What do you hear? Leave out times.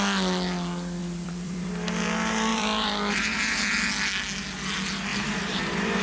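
Touring race car engines running at speed through a corner, the engine pitch rising and falling.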